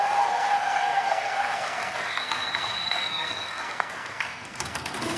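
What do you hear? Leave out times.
Studio audience applauding.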